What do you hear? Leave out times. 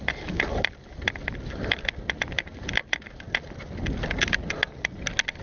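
Mountain bike ridden fast down a dirt singletrack: tyres running over the ground and the bike rattling over bumps in a constant stream of rapid clicks and knocks.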